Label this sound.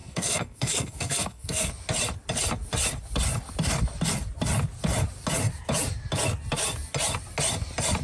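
hoof rasp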